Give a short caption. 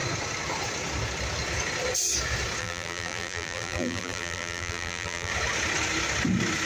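Scattered knocks and clicks of light-fixture parts being handled by hand.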